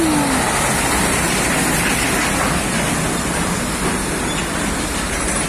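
Old Scania heavy truck hauling a lowbed trailer loaded with an excavator, passing close and drawing away: a steady diesel engine and tyre noise on a wet road that slowly fades. A falling tone dies away within the first half-second.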